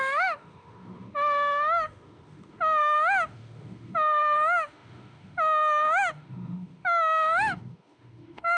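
A green ring-necked parakeet calling seven times, evenly spaced about a second and a half apart, each call a loud half-second note that flicks upward at its end.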